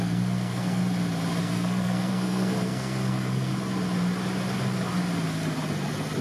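SUV engine running steadily under load as the vehicle pushes through deep mud and water, with the churning and splashing of the wheels in the bog; the engine note sags a little near the end.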